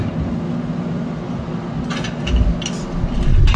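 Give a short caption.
Scrap steel plates and small metal parts being handled and set down on a wooden workbench: scattered clanks and knocks.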